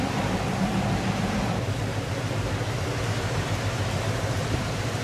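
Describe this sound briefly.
Classic car engines running at low speed as they cruise by.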